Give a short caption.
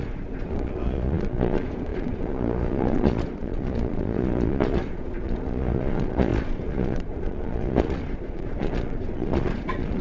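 Electroputere 060-DA diesel-electric locomotive's Sulzer 12-cylinder diesel engine running steadily under heavy load on an uphill climb, heard from inside the cab. Frequent sharp clicks and knocks run over the engine note.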